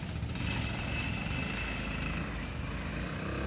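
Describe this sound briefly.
Engine of a motorized cargo tricycle running steadily as it pulls away.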